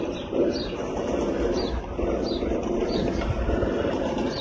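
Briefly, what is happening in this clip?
Small bird chirping outdoors.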